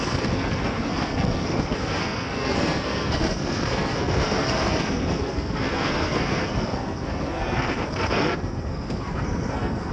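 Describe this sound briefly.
Honda XR650L single-cylinder four-stroke motorcycle engine under way on a dirt road, with heavy wind noise on the microphone.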